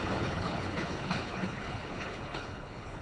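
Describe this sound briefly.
A passing steam-hauled train.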